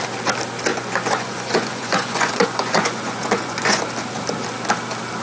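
A cat raking her claws down a scratching post: a run of quick, irregular scratching strokes that stops shortly before the end.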